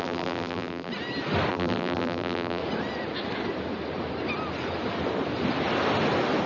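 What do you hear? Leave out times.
Ocean surf washing onto the beach, swelling and easing.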